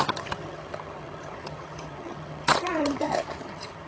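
Resealable plastic candy bag crinkling as a hand reaches in and handles it, with a cluster of sharp crackles near the start and another crackle about three-quarters of the way in.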